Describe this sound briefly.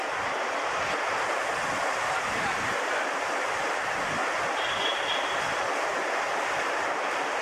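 Steady loud hiss of compressed air escaping at the air brake hose connections between a WDM-3A diesel locomotive and a passenger coach while the hoses are being coupled.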